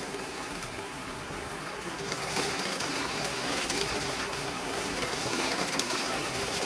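Heavy rain falling steadily, with individual drops ticking sharply on a nearby surface. The rain grows heavier about two and a half seconds in.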